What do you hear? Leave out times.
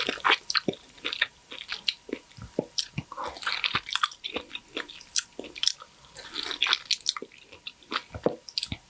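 Close-miked mouth sounds of biting and chewing soft, juicy mango pulp: a run of irregular wet clicks, smacks and squelches.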